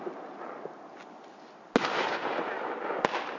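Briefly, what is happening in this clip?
Dominator 'Rip the Sky' 12-shot 500-gram firework cake firing.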